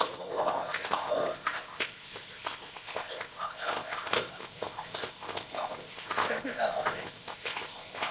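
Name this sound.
voice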